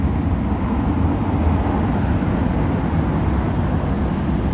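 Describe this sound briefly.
Jet airliner engines running on the airfield, a Boeing 777 freighter among them.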